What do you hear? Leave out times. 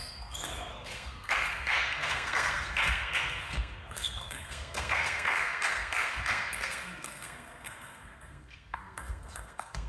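Table tennis balls clicking off bats and tables at several tables in a large sports hall, an irregular patter of sharp ticks and short pings, with players' voices talking and calling in between.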